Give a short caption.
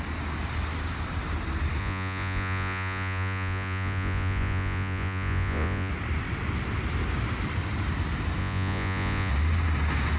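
Cars and trucks driving slowly through a flooded intersection: tyres swishing and splashing through standing water over a steady wash of water and traffic noise. A low engine rumble swells a couple of times as heavier vehicles pass.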